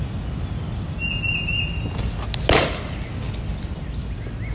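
A fastpitch softball fastball, clocked at 54 mph, smacks into a catcher's mitt once, a single sharp pop about two and a half seconds in.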